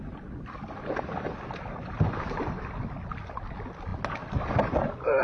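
A wooden club striking at a large fish thrashing in the water beside a small boat: several sharp knocks and splashes, the loudest about two seconds in, over steady wind and water noise on the microphone.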